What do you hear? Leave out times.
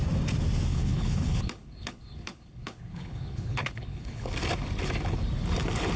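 Steady low wind rumble on the microphone.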